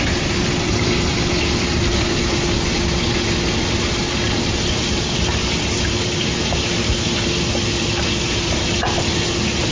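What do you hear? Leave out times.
Oil frying with a steady sizzle and a faint steady hum under it. A few light clicks and knocks come in.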